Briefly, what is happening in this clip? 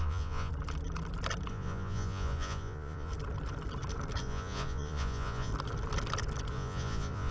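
Off-road vehicle engine running steadily while riding a bumpy dirt trail, with a constant clatter of small knocks and rattles.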